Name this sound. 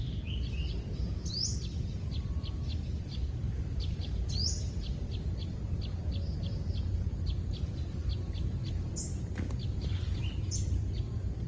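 bird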